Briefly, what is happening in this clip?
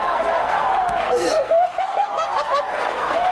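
Helpless laughter from a talk-show host and his guest over a studio audience laughing, many short laughs breaking through a steady wash of crowd laughter.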